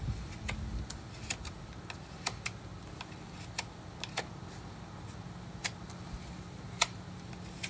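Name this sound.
hoof trimming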